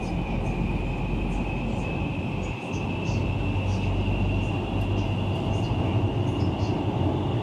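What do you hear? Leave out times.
Siemens-Adtranz Type A1 metro train's GTO-VVVF traction inverters and motors accelerating away from a station, heard from inside the car.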